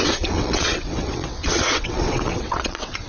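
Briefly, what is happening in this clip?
Close-miked slurping and chewing of thick noodles in a sticky red sauce.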